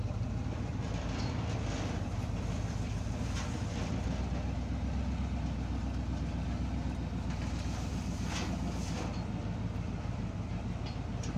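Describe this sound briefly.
Off-road vehicle driving slowly over a rough dirt trail: a steady low engine and road rumble, with scattered clicks and knocks as it goes over the bumps.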